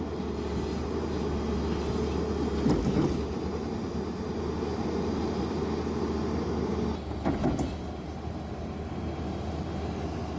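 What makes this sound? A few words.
excavator engine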